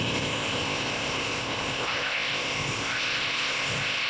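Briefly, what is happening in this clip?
Compressed air hissing steadily from a dental chair unit's air line, swelling and easing a few times.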